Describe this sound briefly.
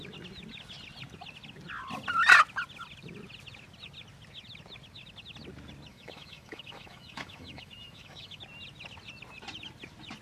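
Domestic hens clucking among feeding dogs, short calls scattered throughout over a steady high chirring in the background.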